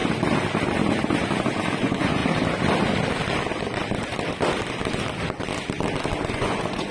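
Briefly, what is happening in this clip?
A string of firecrackers going off continuously: a dense, unbroken crackle of rapid sharp pops.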